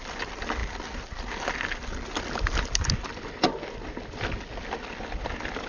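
Mountain bike rolling along a gravel track: tyres crunching and the bike rattling over stones, with scattered sharp clicks and wind rumbling on the microphone. The sound drops out for a moment near the end.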